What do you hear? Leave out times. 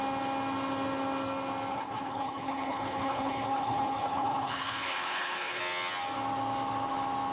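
Stationary woodworking machines running with a steady motor whine: a table saw ripping a board and a jointer planing a rough slab. Several stretches of harsher cutting noise come as the wood is fed through, and the whine shifts in pitch a few times as one pass gives way to another.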